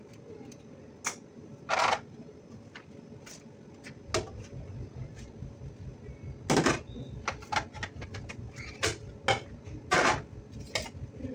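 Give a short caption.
Dishes being washed by hand at a stainless steel sink: plastic bowls, plates and cutlery knocked and set down in irregular clinks and clatters, with a few short bursts of rubbing from a soapy sponge. A faint steady hum runs underneath.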